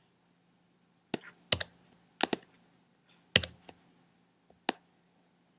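Scattered sharp clicks at a computer, about ten in all, some in quick pairs, as on-screen items are selected and deleted.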